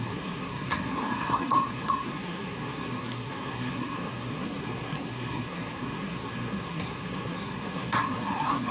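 Small metal fly-tying tools, the whip-finish tool and bobbin holder, giving faint light clinks while the thread head of a fly is whip-finished: a few between a half and two and a half seconds in and another few near the end. A steady low hum runs underneath.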